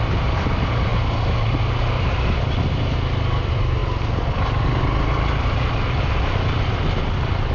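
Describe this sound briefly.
Motorcycle engine running steadily while being ridden, a continuous low rumble with an even layer of noise over it.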